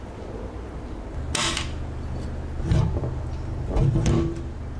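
Hands handling a glass terrarium and its black frame: a few dull knocks, and two sharp clicks about a second in and near the end, over a steady low hum.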